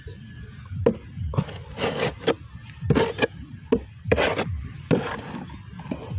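Small hand hoe chopping and scraping loose, dry soil in a planting hole. Three sharp knocks of the blade come about a second, four seconds and five seconds in, with scraping strokes through the dirt between them.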